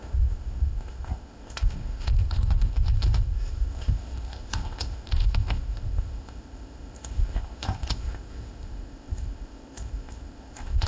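Computer keyboard keys clicking in irregular runs of keystrokes, with a low rumble underneath.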